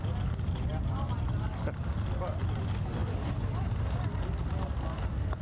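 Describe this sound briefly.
Motorcycle engines running with a steady, loud low rumble, under indistinct crowd voices and a few light clicks.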